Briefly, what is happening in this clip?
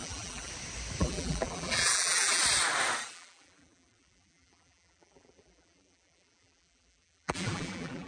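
HellCat green firework rocket: a sputtering, crackling fuse.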